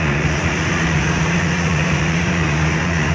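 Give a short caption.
Car ferry's engines running steadily under way: a constant deep hum with overtones under a steady rushing noise.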